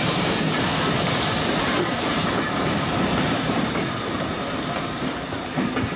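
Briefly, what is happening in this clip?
Steam train hauled by Ivatt Class 2 tank locomotive 41313 rolling past and drawing away, with the coach wheels clicking over the rail joints and steam hissing.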